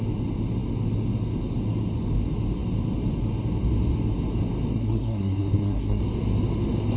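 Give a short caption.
Caterpillar 160K motor grader's diesel engine running as the grader drives closer, growing steadily louder.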